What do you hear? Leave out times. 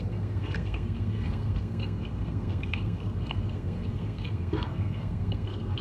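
Close-miked biting and chewing of a crunchy deep-fried egg roll.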